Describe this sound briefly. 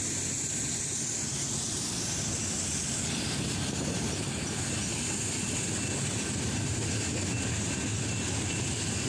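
Freight cars of a long BNSF manifest train rolling past: a steady rumble of steel wheels on the rails.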